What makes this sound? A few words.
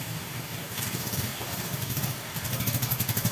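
motorcycle engine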